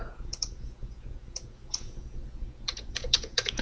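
A few separate clicks, then a quick run of computer keyboard keystrokes near the end as a number is typed into a field.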